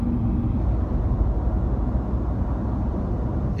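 Steady low rumble of a car's engine and road noise, heard from inside the cabin in slow highway traffic.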